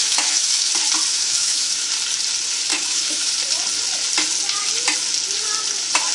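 Chopped karonda, onion and green chillies sizzling in mustard oil in a kadhai over a lowered gas flame while a steel spatula stirs them, with a few sharp clinks of the spatula against the pan.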